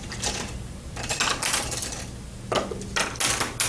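Clicks and light clatter of a pencil being picked up and handled, in a few quick runs of sharp knocks, the thickest near the end. A steady low electrical hum runs underneath.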